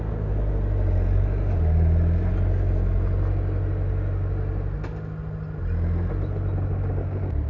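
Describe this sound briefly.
Komatsu bulldozer's diesel engine working under load as it pushes soil.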